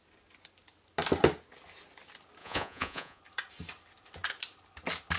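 Scissors cutting a length of scalloped linen ribbon, with the loudest, sharp sound about a second in, followed by a run of small clicks, taps and rustles as craft supplies are handled on a work mat.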